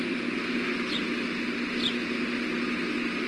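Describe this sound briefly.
Steady hum of distant road traffic and machinery picked up by the nest-cam microphone.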